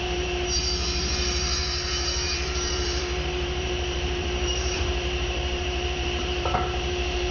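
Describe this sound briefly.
Table saw running steadily with a constant hum, crosscutting cherry legs to length.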